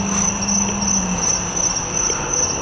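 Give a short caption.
Crickets trilling in a steady, unbroken high-pitched chorus.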